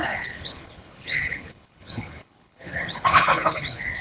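A bird chirping faintly over and over, each call a short, quickly rising note repeated about every half-second, with the sound cutting out completely for a moment near the middle.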